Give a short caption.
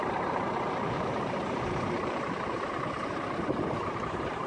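Scania P410 truck's six-cylinder diesel engine idling steadily.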